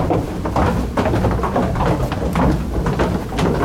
Wieliczka, Poland - Salt Mine Vertigo